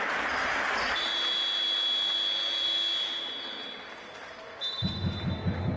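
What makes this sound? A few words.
crowd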